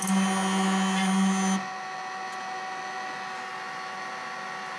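Lulzbot Mini 3D printer's stepper motors whining steadily as it homes and moves the print head at the start of a print, cutting off suddenly about two seconds in. After that only a steady hum remains.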